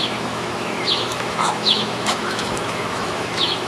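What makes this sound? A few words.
candy wrapper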